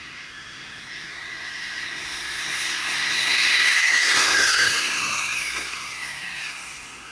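Electric-converted OFNA Hyper 7 RC buggy passing at speed: the high whine of its electric motor and drivetrain builds as it approaches, is loudest about three and a half seconds in, then drops in pitch and fades as it speeds away.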